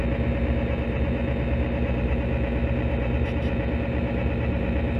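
Locomotive engine sound running steadily: a continuous low rumble with a dense hum as the train moves.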